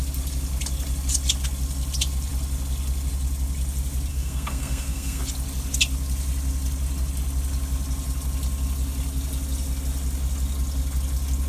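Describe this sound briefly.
A fishing boat's engine running steadily with a low hum.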